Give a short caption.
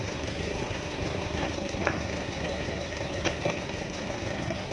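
Forklift engine idling with a steady drone.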